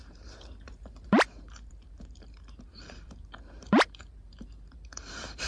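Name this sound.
sound effect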